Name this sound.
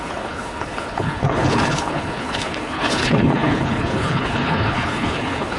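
rumble and booms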